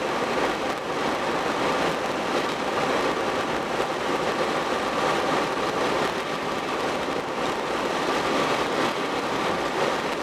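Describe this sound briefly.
Steady road noise from a car driving at speed: tyre hiss on the pavement with wind, under a faint steady hum.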